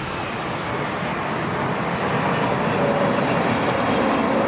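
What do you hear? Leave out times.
A Boeing 777 jet airliner passing low on approach with its gear down, its twin engines making a loud, steady noise.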